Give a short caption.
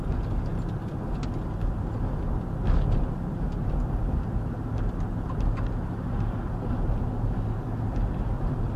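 Car cabin noise while driving at about 35 mph: steady engine and road rumble, with a few faint ticks.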